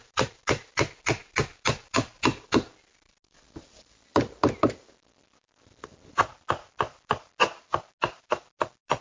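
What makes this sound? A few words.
hatchet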